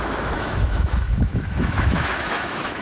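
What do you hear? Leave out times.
Wind buffeting the phone's microphone while sliding downhill on snow, a rumble that rises and falls, with a steady hiss over packed snow.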